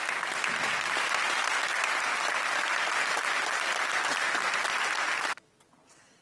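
Audience applauding: many people clapping together, stopping suddenly near the end.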